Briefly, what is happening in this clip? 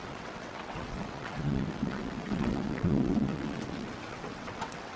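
A thunderstorm: heavy rain falling steadily, with rolls of thunder.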